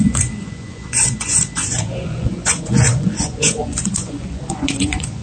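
Pencil drawing on paper: a series of short, faint, irregular scratching strokes as lines are sketched.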